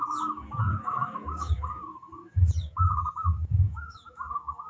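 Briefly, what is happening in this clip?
Birds calling.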